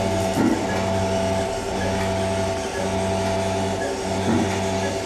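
Steady motor hum from arthroscopy equipment, dipping in a regular beat about once a second. A few soft knocks cut through, the loudest about a second in and others near the end.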